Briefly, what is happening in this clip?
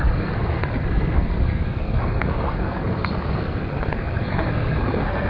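Small spinning reel being cranked steadily to retrieve a lure, with a few faint clicks, under a steady low rumble.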